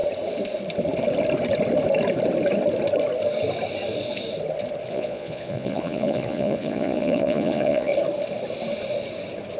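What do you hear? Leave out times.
Scuba diving ambience through a camera's underwater housing: a steady muffled rush of water and bubbles.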